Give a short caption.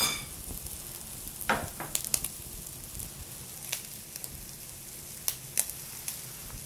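Matsusaka wagyu steak sizzling on a wire grill over charcoal, with scattered small pops and crackles.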